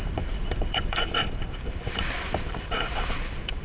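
Handheld camera handling noise: several short clicks and knocks over a steady low rumble.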